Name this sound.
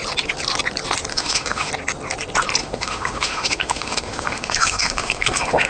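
dog chewing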